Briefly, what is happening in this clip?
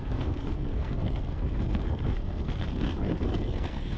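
Wind buffeting the microphone of a camera mounted on a cyclocross bike in motion, with steady rumble and frequent small knocks and rattles from the bike over rough ground.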